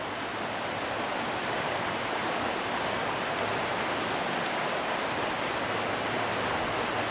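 Steady rush of a shallow trout stream flowing over rocks and riffles.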